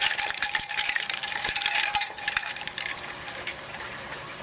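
Spoon stirring lye into icy water in a glass Pyrex measuring cup: a busy scraping and clicking against the glass, busiest in the first two seconds, then quieter. The sodium hydroxide is dissolving in cold, partly frozen water.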